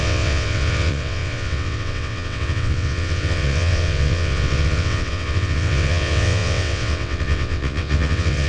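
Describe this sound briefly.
Kawasaki Ninja 250R's small parallel-twin engine running on a ride, mixed with wind noise over the helmet microphone.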